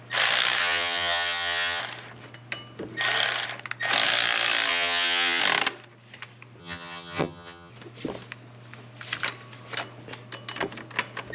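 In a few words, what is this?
cordless ratchet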